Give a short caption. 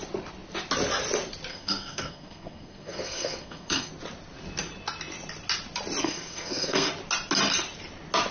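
Metal spoons clinking and scraping against porcelain bowls and plates in irregular taps, with the sounds of people eating between them.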